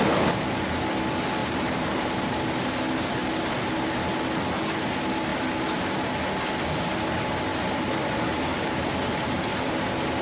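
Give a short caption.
Processing machinery running steadily.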